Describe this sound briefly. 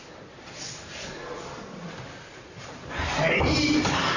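Aikido throw on dojo tatami mats: a run of heavy thuds as the partner hits the mat, ending in a sharp slap of a breakfall, with a short voiced grunt or exhalation as the throw lands.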